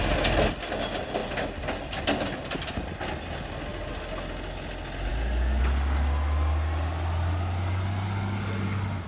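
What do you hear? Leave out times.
Diesel side-loader recycling truck at work.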